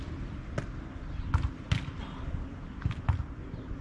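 Volleyball being struck by players' hands and forearms during a beach volleyball rally: a series of about five sharp slaps spread over four seconds, the first the loudest.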